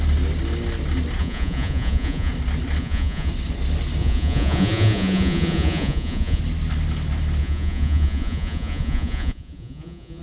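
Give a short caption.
Race pickup truck's engine running hard on track, heard from inside the stripped, roll-caged cabin, its pitch rising and falling with throttle and gear changes.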